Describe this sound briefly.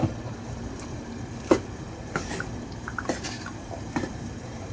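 Spatula scraping and knocking against a metal pan as rigatoni is stirred into a thick tomato meat sauce. Scattered clinks.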